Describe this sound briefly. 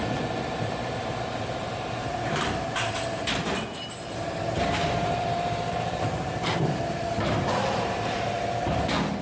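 Sheet-metal air duct production line running: a steady machine hum and whine.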